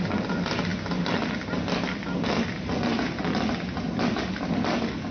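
Big truck's engine running steadily as it rolls slowly forward, with crowd voices mixed in.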